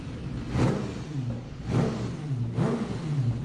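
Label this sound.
motorcycle engine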